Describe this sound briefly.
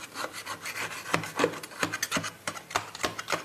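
A knife blade scraping around the sides of a metal cake pan to loosen a freshly steamed banana-chocolate sponge cake: rasping, scratchy strokes in several bursts.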